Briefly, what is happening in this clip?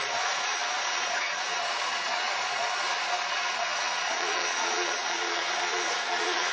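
Hedge trimmer running steadily, a loud, even buzzing hiss with no change in speed.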